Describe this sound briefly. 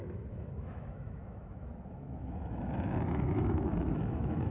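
Jet aircraft passing overhead.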